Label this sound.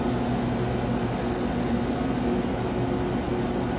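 compressed air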